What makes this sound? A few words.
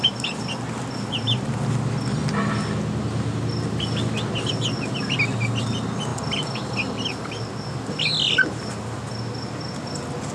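chicken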